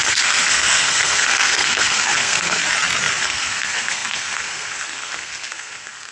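Rain falling onto a muddy pool of standing water: a dense hiss dotted with many separate drop splashes. It fades away over the last few seconds.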